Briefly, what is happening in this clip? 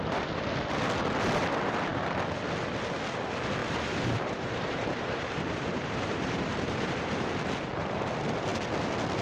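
Steady rush of wind on the microphone of a motorbike rider moving at road speed, with no clear engine note standing out.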